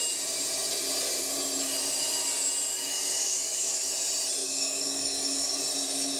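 Redverg RD-BS-152 band saw running steadily while ripping a small wooden block lengthwise, the motor's hum under the higher noise of the blade cutting the wood, strongest about one and a half to three and a half seconds in.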